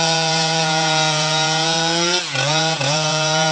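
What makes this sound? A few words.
chainsaw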